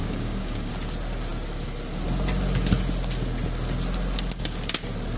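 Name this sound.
vehicle engine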